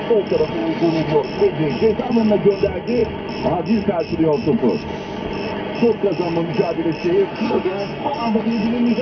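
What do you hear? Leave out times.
A shortwave broadcast voice received on a home-built single-tube 6J1 SDR receiver, played through the computer's sound output: narrow-band, muffled speech over steady hiss.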